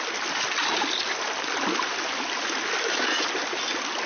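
Creek water rushing steadily down a metal sluice box set at a steep angle, with a few sharp knocks, the loudest near the end.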